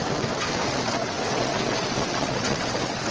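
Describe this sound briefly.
Hail and heavy rain falling hard on a street, a loud, dense, steady hiss.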